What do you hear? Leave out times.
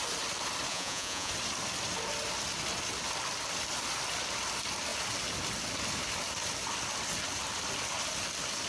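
Heavy rain falling as a steady, even hiss.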